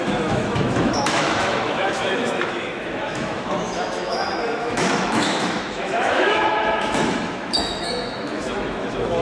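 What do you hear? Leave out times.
Floorball game in a reverberant sports hall: players shouting to each other amid frequent sharp clacks of sticks and the plastic ball, with brief high squeaks of shoes on the wooden floor.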